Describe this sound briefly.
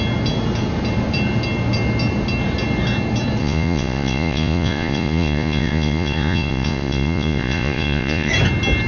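Amtrak passenger train's stainless-steel coaches rolling slowly past at close range: a steady rumble and clatter of wheels on rail, with thin high tones running over it.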